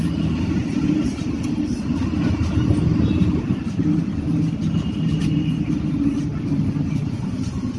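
Engine and road noise of a moving bus, heard from on board through an open window: a steady low rumble.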